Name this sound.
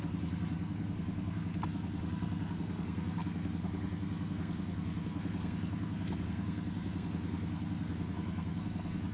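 engine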